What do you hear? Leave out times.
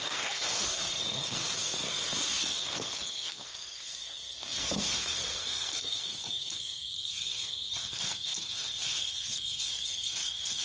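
Insects keep up a steady high-pitched trill over a hiss of background noise.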